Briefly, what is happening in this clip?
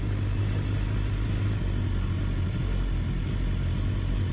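BMW S1000RR inline-four engine running steadily at low revs up close, idling and rolling slowly with no big revs.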